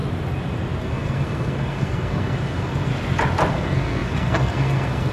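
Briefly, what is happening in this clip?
Steady low hum of city background noise.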